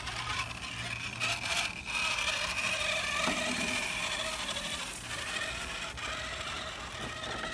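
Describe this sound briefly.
RC rock crawler's small electric motor and gear train whining as it crawls over granite rock, the pitch wavering with the throttle.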